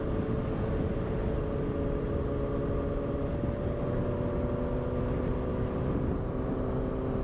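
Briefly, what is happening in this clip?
Motorcycle engine running on the road under a steady rush of wind, its pitch drifting slowly up and down.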